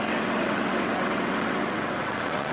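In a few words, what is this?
chainsaw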